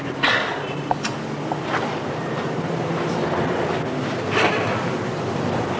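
Steady background hiss and room noise with a faint hum, broken by a few short faint knocks or rustles.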